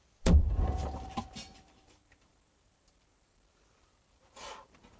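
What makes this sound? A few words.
gas explosion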